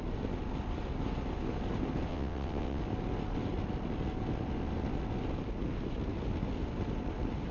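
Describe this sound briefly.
Wind rushing on the microphone while riding a Honda ADV350 scooter, over a steady rumble of engine and road noise.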